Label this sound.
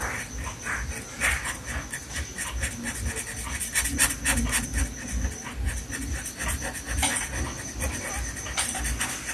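crayon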